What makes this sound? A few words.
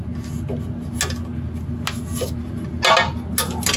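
hand tool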